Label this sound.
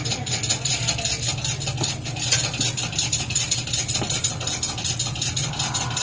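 computer mouse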